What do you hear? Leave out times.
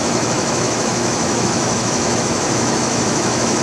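Steady outdoor background noise: an even hiss with a faint low hum under it, unchanging throughout.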